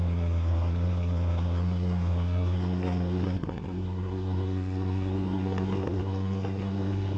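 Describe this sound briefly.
John Deere 6510 tractor's diesel engine running steadily as the tractor drives along.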